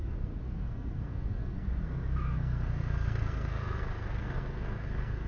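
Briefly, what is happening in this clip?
Car driving on a road: engine and tyre rumble.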